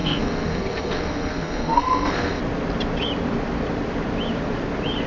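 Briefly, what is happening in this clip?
African grey parrots chirping and whistling over the steady hiss of heavy rain.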